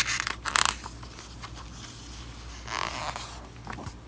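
Paper page of a hardcover picture book being turned: two quick rustles near the start and a softer one about three seconds in.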